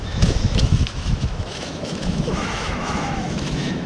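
A largemouth bass flopping on dry grass and leaves: a run of uneven thumps and rustles, most of them in the first second or so, then quieter rustling.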